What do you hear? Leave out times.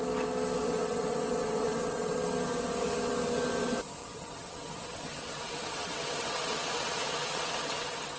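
Cat skid steer's diesel engine running at a steady high speed with a constant hum.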